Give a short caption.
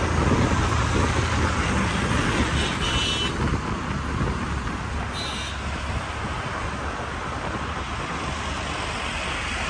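Road traffic noise from moving cars, motorcycles and trucks, a steady rush of engines and tyres.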